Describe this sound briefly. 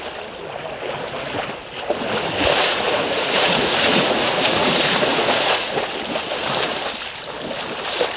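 African elephants wading and splashing in a shallow waterhole.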